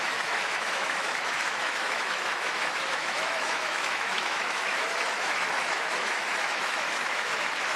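A large audience applauding steadily, many hands clapping at once in a long, unbroken ovation.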